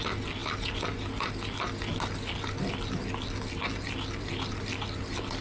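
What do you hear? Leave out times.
Metal spoon stirring and scraping a thick, gritty paste in a plastic bowl.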